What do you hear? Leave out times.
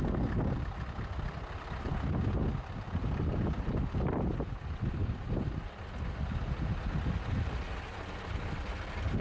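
Scania R500 truck's V8 diesel engine idling steadily.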